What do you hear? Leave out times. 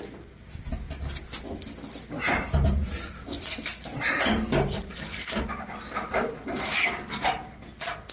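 Screwdriver prying and scraping at a glued-on aluminum flag emblem: an irregular run of scrapes, clicks and knocks as the adhesive lets go.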